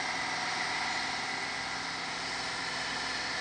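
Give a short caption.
Diesel engines of heavy trucks running at low speed: a heavy-haul tractor unit under load hauling a wind-turbine tower section on a low-loader, with a dump truck alongside.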